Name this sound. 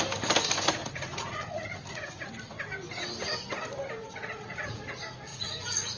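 chicken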